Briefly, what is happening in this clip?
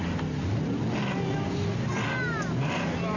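Several stock-car engines revving hard together, their pitch rising and falling again and again as the cars accelerate and lift off.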